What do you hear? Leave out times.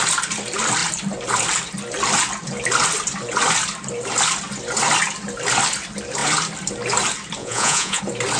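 Consul CWL16AB 16 kg top-load washing machine agitating its rinse water.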